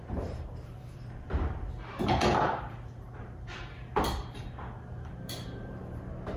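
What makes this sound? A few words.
ice tool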